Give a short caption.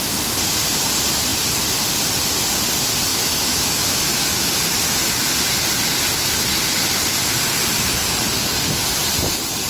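Steady, loud rush of water.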